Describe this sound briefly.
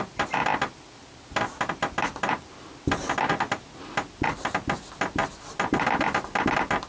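Marker pen squeaking and scratching on a whiteboard, faint, in short strokes with pauses between them.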